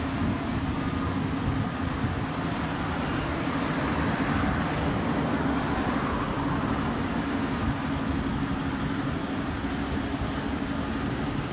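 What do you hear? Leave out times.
JCB backhoe loader's diesel engine running steadily as it manoeuvres a low-loader trailer, a constant low drone with one steady tone.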